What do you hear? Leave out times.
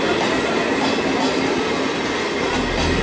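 Passenger train running past on the tracks.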